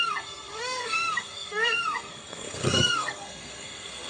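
Young orange-and-white kitten mewing repeatedly: about six short, high mews in quick succession, each rising then falling in pitch. The loudest mew comes about three seconds in, together with a dull thump.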